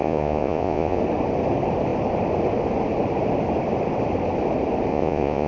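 Fast river water rushing over a low weir and around rocks: a steady, unbroken rushing noise, deepest in the low range.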